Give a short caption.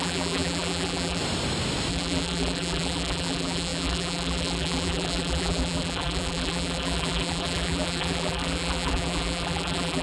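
A high-power amateur rocket with an ammonium perchlorate composite motor ignites and flies, heard through its on-board camera as a loud, even rush of noise.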